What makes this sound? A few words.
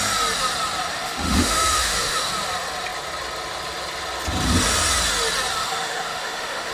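car engine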